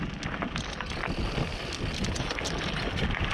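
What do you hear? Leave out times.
Wind rumbling on the microphone as a mountain bike rolls over a rocky singletrack, its tyres crunching over loose stones with frequent sharp clicks and rattles.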